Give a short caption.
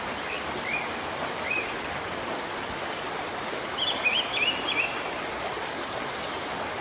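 Steady rush of a forest waterfall.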